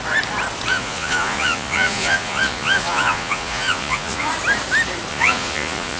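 Four-week-old Yorkshire Terrier puppies whimpering faintly as they feed, in a run of short high squeaks, several a second.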